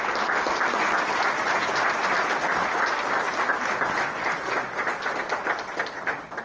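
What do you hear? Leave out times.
Audience applauding.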